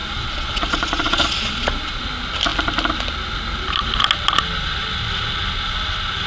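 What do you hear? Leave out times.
Plastic packaging being handled in and around a clear plastic storage box, with light rustles and ticks and a few sharp plastic clicks and knocks.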